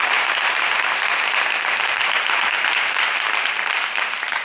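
Audience applause: many hands clapping steadily, starting to die away near the end.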